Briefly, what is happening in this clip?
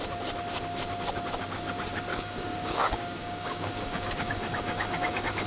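Kärcher wet-and-dry vacuum cleaner running with a steady whine and hiss of suction as its nozzle is drawn over a car seat's fabric upholstery.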